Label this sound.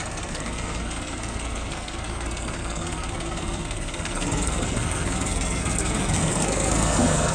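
diesel engine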